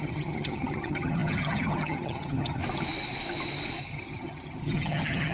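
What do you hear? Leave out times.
Scuba diver breathing through a regulator underwater.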